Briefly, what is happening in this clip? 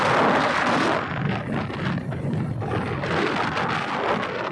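Wind buffeting the microphone.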